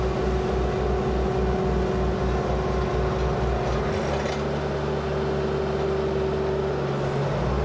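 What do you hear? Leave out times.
Heavy diesel engines of asphalt delivery trucks and paving machinery running steadily, with a steady whine over the engine note.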